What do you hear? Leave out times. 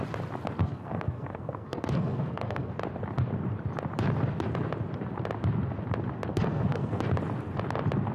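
Aerial fireworks display: shells bursting in quick succession, a dense run of sharp cracks and pops over a constant rumble of booms.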